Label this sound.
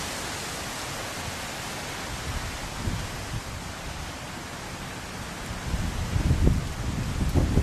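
wind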